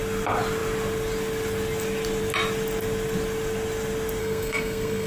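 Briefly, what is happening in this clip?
Metal spoon stirring curd in a bowl.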